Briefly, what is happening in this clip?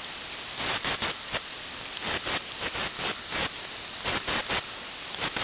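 Belt grinder running while a wooden knife handle is sanded to shape against the belt.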